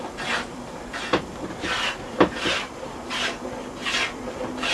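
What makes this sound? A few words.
wood rasping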